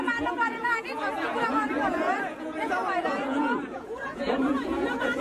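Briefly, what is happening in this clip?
A crowd of people talking over one another at once, many overlapping voices with no single clear speaker.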